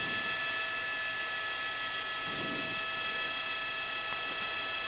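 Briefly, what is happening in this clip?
News helicopter's turbine engine running steadily: a faint, even whine made of several held tones.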